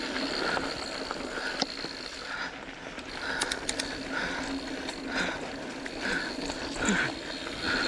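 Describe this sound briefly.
Bicycle rolling along a trail.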